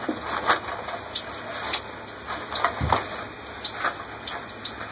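Cat rustling and tearing at a roll of toilet paper in a bathtub: scattered soft crinkles and ticks, with a dull thump about three seconds in.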